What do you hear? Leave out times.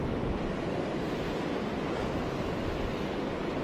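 Steady rush of ocean surf washing up on a sandy beach, with wind buffeting the microphone.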